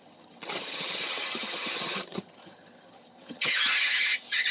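Air rushing in two bursts as 260Q twisting balloons are inflated. The first burst is softer and lasts under two seconds; the second, about three and a half seconds in, is louder and hissier.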